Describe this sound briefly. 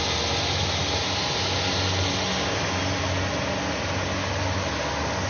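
Kubota DC-70 rice combine harvester's diesel engine running.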